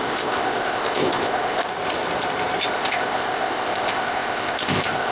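Scattered light clicks and taps from hands handling the metal riser bracket of a Dell PowerEdge 2800 server and fishing a cable through it, the sharpest click near the end, over a steady background hum.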